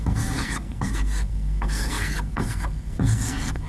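Chalk writing on a chalkboard: faint scratching strokes with a few light taps of the chalk against the board as small circles are drawn.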